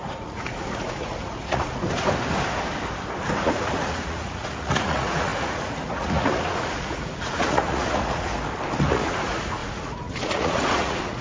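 Water splashing and sloshing close to the microphone, swelling in surges about every second and a half, as a sea kayak is paddled and rolled right by it.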